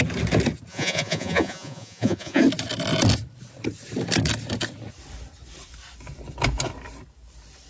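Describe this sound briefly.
Plastic dashboard trim being handled and pressed into place around a car head unit: rustling with a series of sharp plastic clicks and knocks.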